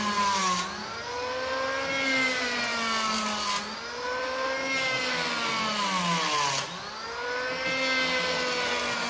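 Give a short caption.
Makita N1900B 82 mm electric hand planer running and shaving a wooden beam in repeated passes.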